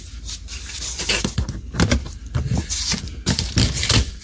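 Handling noises from a truck bucket seat: fabric rustling and a series of knocks and clicks as the seat back is reclined and the covered headrest is brought down onto its metal posts. The two loudest knocks come near the end.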